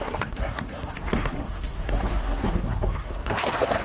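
Lake water splashing and sloshing as a musky is handled in a landing net beside a boat, with a louder burst of splashing near the end.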